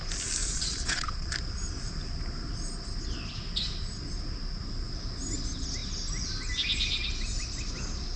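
Natural outdoor ambience: a steady high-pitched insect drone, with a few bird chirps and calls, about three and a half seconds in and again near the end, over a low steady rumble.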